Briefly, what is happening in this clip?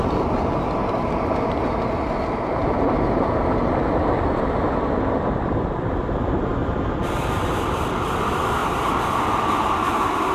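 Experimental film-score soundscape: a dense, steady, mechanical-sounding noise.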